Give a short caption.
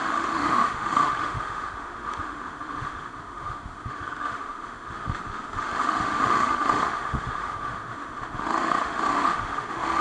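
Dirt bike engine running on a rough trail, its note swelling and easing with the throttle. Occasional knocks and thumps come from the bike over the rough ground.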